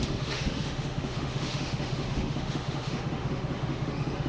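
Engine aboard a fishing boat running steadily, a low even drone.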